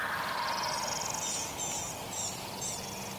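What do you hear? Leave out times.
Woodland songbirds chirping and calling in short, scattered notes.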